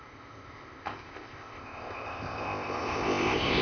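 Kashima Rinkai Railway KRD5 diesel locomotive passing close by, its engine drone growing steadily louder as it comes nearer. A single sharp click sounds about a second in.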